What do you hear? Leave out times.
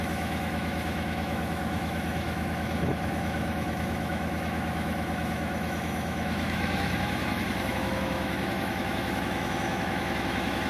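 Diesel locomotive engine idling with a steady low hum.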